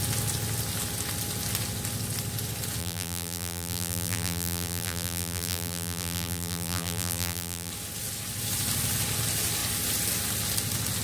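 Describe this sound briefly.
Hot oil sizzling steadily as minced aromatics fry in a non-stick wok, with occasional stirring.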